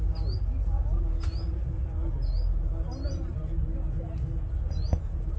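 Outdoor ambience: wind rumbling low on the microphone, faint distant voices, and a short high squeaky chirp that repeats about once a second.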